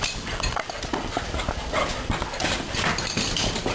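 Two dogs playing and scrambling on a tiled floor, their claws clicking and skittering on the tiles in quick irregular taps, with one sharper knock a little under a second in.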